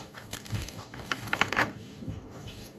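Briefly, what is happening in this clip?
Hands crumbling baking-soda-coated green floral foam, and breaking and pressing blocks of gym chalk into powder: irregular soft crunches and crackles with powdery rustling.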